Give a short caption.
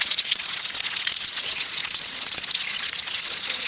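Metal tongs clicking and scraping against stones as the cuttlefish-bone mould is lifted out.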